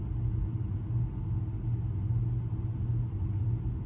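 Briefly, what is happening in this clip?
Steady cabin noise inside a Boeing 757 on the ground before takeoff: a low rumble from the engines at idle and the airframe, with a faint steady hum on top.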